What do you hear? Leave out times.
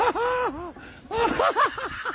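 People laughing in short repeated bursts.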